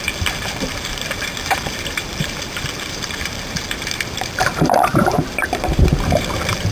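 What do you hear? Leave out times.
Underwater sound picked up by a diver's camera in its housing.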